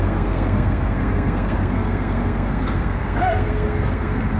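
Diesel engines of heavy mobile cranes running steadily under load during a tandem lift, a continuous low drone. A brief call cuts through about three and a half seconds in.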